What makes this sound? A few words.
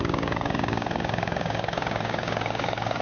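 helicopter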